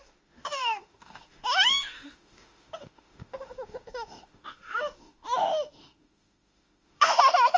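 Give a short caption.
A kitten crying in a string of high, wavering mews.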